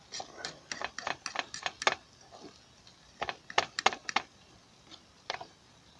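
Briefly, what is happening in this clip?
Metal fork clicking and scraping against a metal mess tin as sausages and beans are turned in it: irregular clusters of sharp little clicks with short pauses between.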